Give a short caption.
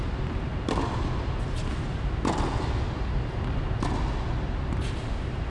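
Tennis ball struck by a racket and bouncing on a hard court.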